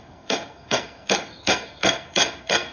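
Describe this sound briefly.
A light child's hammer driving a nail into the wooden pieces of a bird box.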